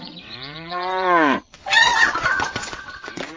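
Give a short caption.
Cows mooing: three long moos, the first falling in pitch.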